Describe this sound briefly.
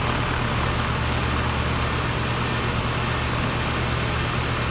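A compressor running steadily: a constant drone with a strong low hum.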